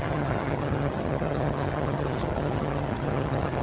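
Steady outdoor background noise with faint, scattered scuffs on the sanded ground.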